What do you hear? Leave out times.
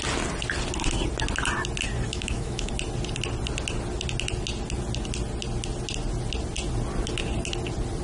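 Close-miked ASMR clicking.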